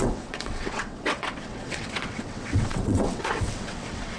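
Raw chicken drumettes being dropped by hand into a stainless steel bowl, making soft irregular thuds and clicks, with one louder knock near the end.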